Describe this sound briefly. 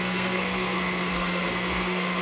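Countertop blender running steadily, puréeing canned apricots: an even whirring with a steady motor hum.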